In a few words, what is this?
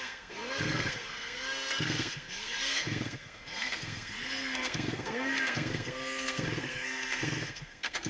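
snowmobile engine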